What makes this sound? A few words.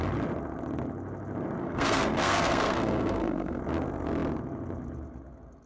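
truck exhaust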